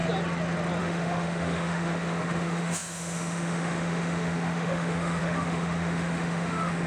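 Stopped diesel freight locomotive idling with a steady low hum. A single short, sharp hiss about three seconds in.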